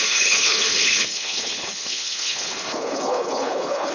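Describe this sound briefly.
Short workshop clips in a row. First, brisk scrubbing strokes on a rusty blade in a tub of liquid over a steady low hum.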